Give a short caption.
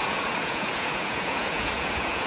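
Steady rush of a fast mountain stream, an even wash of water noise with no change.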